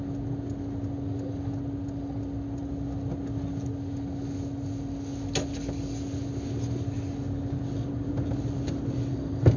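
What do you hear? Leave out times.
Car cabin while driving: a steady, unchanging hum over low rumble.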